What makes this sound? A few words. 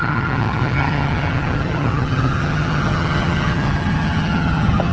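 siren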